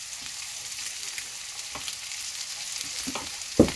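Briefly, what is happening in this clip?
Fish fillets frying in oil in a nonstick skillet.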